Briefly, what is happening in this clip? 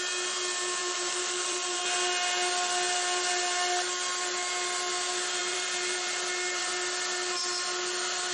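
CNC router spindle running with a steady high whine over the hiss of a shop vacuum sucking up perspex chips.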